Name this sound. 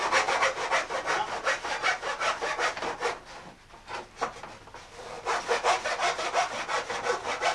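hand saw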